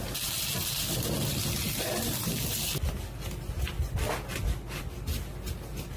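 Breaded chicken pieces sizzling in oil in a frying pan, a steady hiss that stops abruptly about three seconds in. Then a small paring knife cuts through the crisp fried crust on a cutting board, a run of short crunching cuts.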